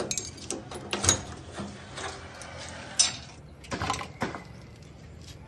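Metal clicks and rattles of a key turning in a JCB 3DX backhoe loader's locking fuel filler cap and the cap being worked open, with a jangle of keys; five or so sharp clicks over a low steady hum.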